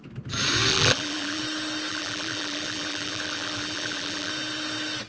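Ryobi cordless drill with a 1/16-inch bit drilling a pilot hole into the rivet post of a diecast car's base. A short harsh burst as it starts, then a steady whine for about four seconds that stops shortly before the end, with a brief restart after.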